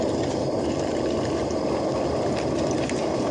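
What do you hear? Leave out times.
Gas burner of a Trangia stove running at a steady roar under a frying pan, with a few sharp clicks over it.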